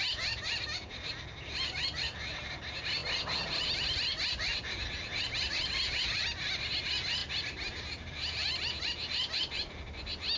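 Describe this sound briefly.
A flock of jungle babblers chattering: rapid, overlapping calls from several birds.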